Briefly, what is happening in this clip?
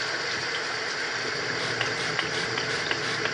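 Bathroom tap running steadily into a sink while a makeup brush is rubbed against a wet silicone cleaning glove.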